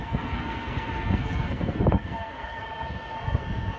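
Taiwan Railway EMU500 electric commuter train at the platform, its running noise carrying a steady whine held at one pitch, with a sharp knock about two seconds in.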